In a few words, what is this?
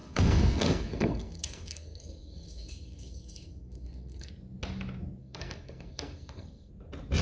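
door lock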